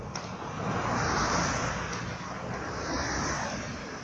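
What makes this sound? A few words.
vehicle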